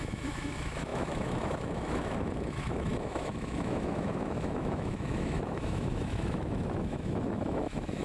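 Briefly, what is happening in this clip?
A vehicle running steadily on the move: a low rumble under a dense rushing noise that rises and falls.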